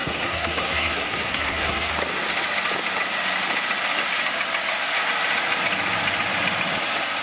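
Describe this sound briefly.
Kubota rice combine harvester running steadily as it cuts rice: engine and threshing machinery noise with a faint steady whine.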